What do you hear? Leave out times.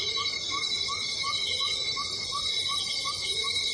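Cicada buzzing steadily with a high, shimmering drone.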